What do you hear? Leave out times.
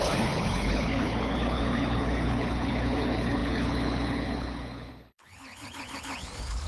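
Large tractor diesel engine starting up and building to a steady run, with a rising whine.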